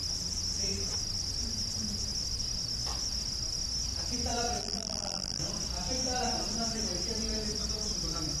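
A steady, high-pitched whine runs throughout and cuts off at the end, over a faint, distant voice lecturing in a large hall during the second half.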